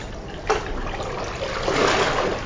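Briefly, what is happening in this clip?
Canoe paddle strokes in a paddling tank: about four strokes, each with the blade planted and pulled through the water in a rushing splash, with the water sloshing between them.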